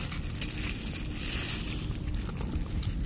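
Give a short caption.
Two cats eating wet cat food from a bowl close to the microphone.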